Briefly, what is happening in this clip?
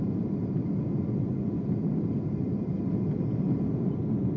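Steady cabin roar inside a Boeing 747-8 on final approach with flaps extended: its four GEnx engines and the airflow heard from a window seat, deep and even, with a faint steady high tone running through it.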